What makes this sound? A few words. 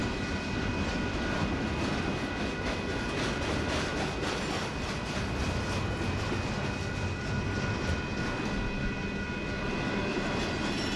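freight train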